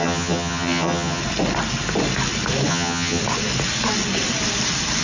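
Eggplant and tomato mixture sizzling in a frying pan while a wooden spoon stirs it, with repeated short scraping strokes. The sizzle cuts off abruptly near the end.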